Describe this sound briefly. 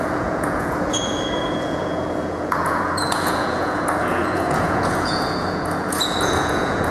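Celluloid-type table tennis balls clicking off bats and the table.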